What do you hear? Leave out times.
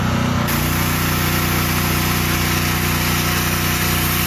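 Pressure washer running steadily: an even engine drone under the hiss of the water jet spraying wet concrete pavers.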